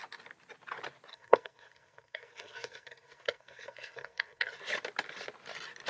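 Clear plastic packaging of a mini football helmet crinkling and crackling as it is handled and pulled open, with one sharp click about a second in.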